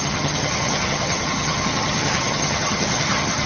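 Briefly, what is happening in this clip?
Large band saw running steadily while a log is fed through its blade, a constant machine hum with a high whine over it.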